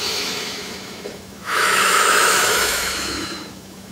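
A woman breathing through her mouth while holding an abdominal Pilates exercise: a short, faint breath, then a louder breath out lasting about two seconds.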